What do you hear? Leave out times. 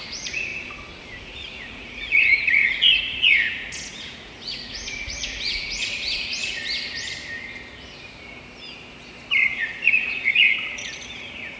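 Small songbirds chirping and twittering in repeated bouts of quick, high chirps, some bouts fast and rhythmic. A faint steady low hum runs beneath.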